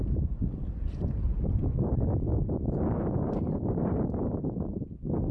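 Wind buffeting the microphone, a loud uneven rumble that drops away briefly near the end.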